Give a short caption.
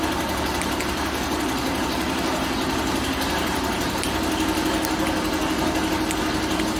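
A steady machine hum, like a motor or engine running, with a wavering tone that comes and goes and a few faint clicks.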